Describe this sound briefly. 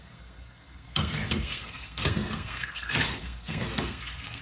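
A spoon clinking and scraping in a bowl of cereal and milk.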